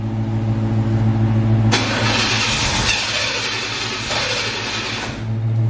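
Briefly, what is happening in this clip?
C4 Corvette's 5.7-litre V8 being cranked over by the starter without firing.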